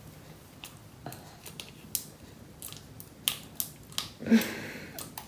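Scissors snipping open a small slime-powder sachet: a few faint, sharp snips spaced out over several seconds.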